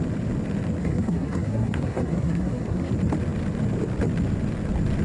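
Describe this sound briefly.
A steady low rumble under a haze of faint crackling ticks.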